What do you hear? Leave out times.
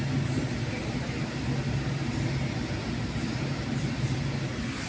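Inside a moving passenger train carriage: the steady low rumble of the train running along the track.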